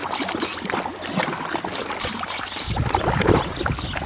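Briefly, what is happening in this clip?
Small sea waves lapping and splashing irregularly against a concrete seawall.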